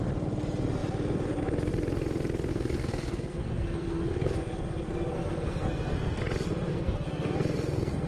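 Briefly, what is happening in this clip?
Realtree RT200 mini bike's 196cc single-cylinder four-stroke engine running at speed under load, through a custom exhaust with a stage 1 kit and the governor spring zip-tied. The engine note holds steady with small rises and falls in pitch as the throttle varies.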